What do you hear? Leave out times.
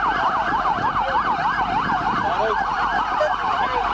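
Several police car sirens sounding together.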